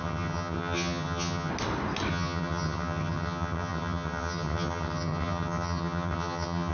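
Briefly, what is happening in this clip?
A small car drives past close by.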